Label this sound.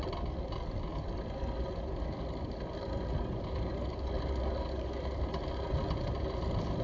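bicycle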